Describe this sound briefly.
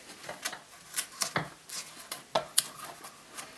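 Hands spreading glue over wood veneer and rubbing a sheet of cherry veneer flat onto it.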